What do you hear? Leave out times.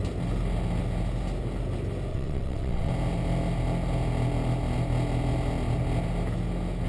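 Renault Clio R3 rally car's four-cylinder engine idling steadily, heard loud inside the stripped cabin while the car waits at the stage start.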